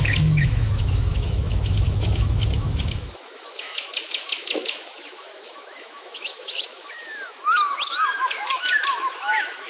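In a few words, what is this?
birds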